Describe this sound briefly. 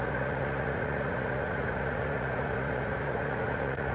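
A steady mechanical hum and whir, with a few fixed tones over a low rumble that shifts slightly now and then.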